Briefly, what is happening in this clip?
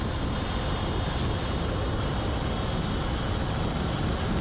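DIY electric motorcycle riding at a steady speed: a high, steady whine from the electric drive over a heavy rush of wind and road noise.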